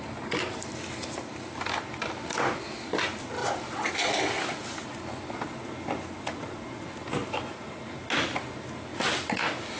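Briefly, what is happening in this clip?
Plastic pry tool working along the seam of an Asus GL502VT laptop's plastic case: irregular sharp clicks and snaps with a few short scrapes as the case is pried open.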